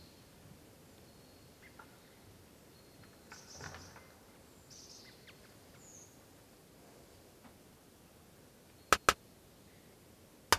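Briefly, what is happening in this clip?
Great tit giving short, high calls that fall in pitch, scattered through the quiet. The loudest sounds are sharp taps.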